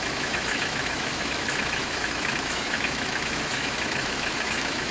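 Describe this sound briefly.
Level crossing warning bells ringing continuously while the barriers are down, over the low running of idling vehicles waiting at the crossing.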